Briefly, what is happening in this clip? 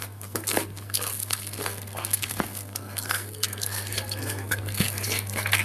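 Close-miked eating of Maggi instant noodles: wet slurping of strands sucked into the mouth, and chewing with many irregular mouth smacks and clicks. A steady low hum runs underneath.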